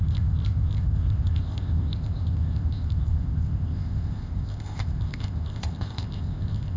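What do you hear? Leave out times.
A dog chewing a raw chicken leg quarter, bone and all.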